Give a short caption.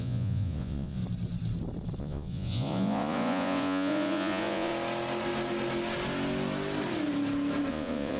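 Ford Crown Victoria's 4.6-litre V8 exhaust.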